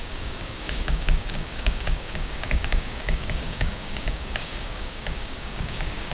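Stylus tapping and scratching across a tablet screen during handwriting: an irregular run of small clicks over dull low thuds.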